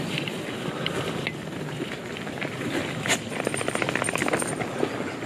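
Outdoor background noise with scattered sharp clicks, and a brief fast, even rattle about three and a half seconds in.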